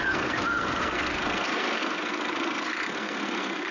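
Small motor of a DIY mini tractor running steadily.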